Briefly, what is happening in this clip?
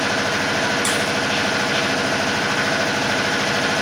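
A machine running with a steady, even hum, with a few faint clicks over it.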